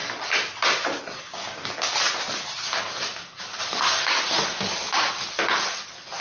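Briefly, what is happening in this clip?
Paper rustling and crackling as a sheet is folded, creased and slid about on a tabletop, with irregular rubs and small taps.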